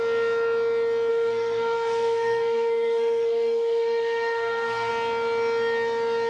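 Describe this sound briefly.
American Signal RM-127 rotating outdoor warning siren sounding a steady alert tone, one unchanging pitch. Its loudness swells and fades slowly as the siren head turns.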